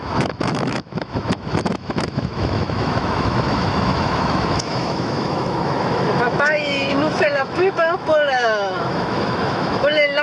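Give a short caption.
Car driving along a country road, heard from inside the cabin.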